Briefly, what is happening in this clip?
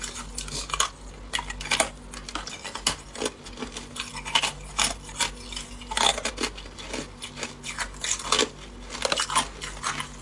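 Clear ice cubes clinking and knocking against each other and against the plastic tub as they are handled, a close, busy run of sharp clicks.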